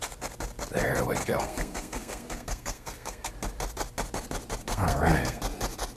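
A dry two-inch brush tapped rapidly and evenly against an oil-painted canvas: a fast, soft patter of small taps. This is wet-on-wet misting, blending the base of a mountain.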